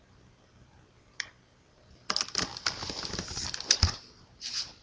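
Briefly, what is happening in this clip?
Two single clicks.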